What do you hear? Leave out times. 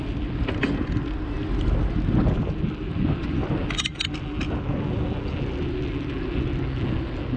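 Steady low rumble of wind on the microphone and a bicycle rolling along a path while riding.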